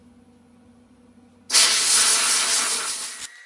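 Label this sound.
angle grinder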